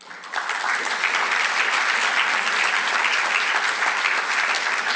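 Audience applauding, swelling up within the first half second and then holding steady.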